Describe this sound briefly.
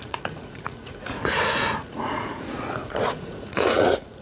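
Slurping of instant jjajangmyeon noodles several times, with chewing between.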